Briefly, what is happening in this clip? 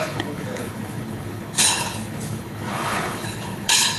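Kitchen clatter: about five sharp clinks and knocks of metal utensils and dishes, each ringing briefly, over a steady low background hum.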